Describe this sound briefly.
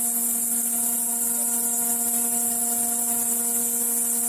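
1325 CNC stone router spindle cutting a groove into granite, a steady whine under a constant high hiss of the bit grinding the stone.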